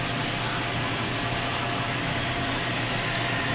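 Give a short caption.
Anca Fastgrind 5DX CNC tool and cutter grinder running with a steady machine hiss.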